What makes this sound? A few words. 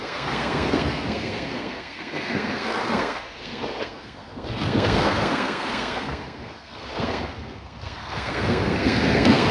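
waves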